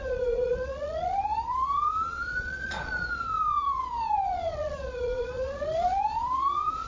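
Emergency vehicle siren wailing, its pitch sliding slowly down and back up, one full rise and fall about every five seconds.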